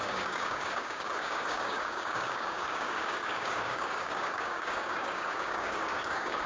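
Audience applauding, a loud, steady clatter of many hands clapping that breaks out suddenly.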